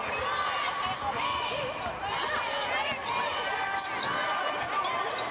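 Live basketball game sound in an arena: a basketball bouncing on the hardwood court, sneakers squeaking in short bursts, and players and spectators calling out.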